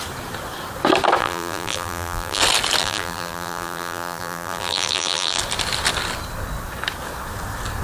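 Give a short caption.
Clicks and rustles of plastic hose fittings being handled and disconnected.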